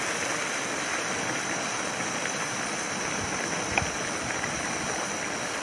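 A steady rushing hiss, with a single sharp click about four seconds in.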